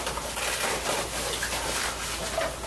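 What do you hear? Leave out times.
Irregular rustling and scraping of a fabric backpack being handled and opened.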